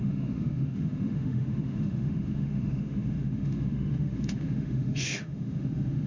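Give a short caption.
A loud, steady low machine rumble with no change in pitch.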